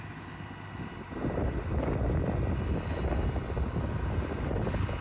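Deutz-Fahr 70 hp tractor's diesel engine running, getting louder about one and a half seconds in as it is brought up to about 2000 rpm under load for a performance check, in stock form before its turbo upgrade.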